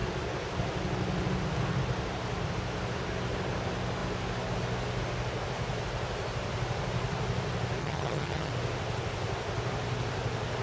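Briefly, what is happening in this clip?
A mountain torrent's water rushing over a gravel and stone bed: a steady, even hiss.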